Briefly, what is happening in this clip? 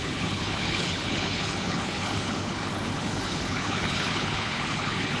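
Heavy harvest machinery running steadily: a continuous diesel engine drone with a faint high whine over it.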